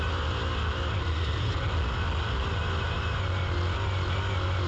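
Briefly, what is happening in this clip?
Dirt Super Late Model race car's V8 engine running hard under racing load, heard from the onboard camera, its pitch rising and falling with the throttle through the corners.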